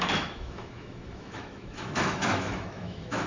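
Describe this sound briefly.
Stainless steel dog bowls and wire dog crates clanking and rattling in irregular sharp knocks as the dogs' food is dished out.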